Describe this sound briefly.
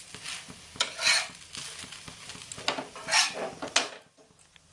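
Metal spatula scraping across a flat griddle pan to lift off a finished rice-flour crepe, over light sizzling.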